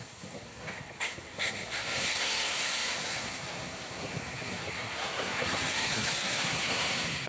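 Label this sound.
waves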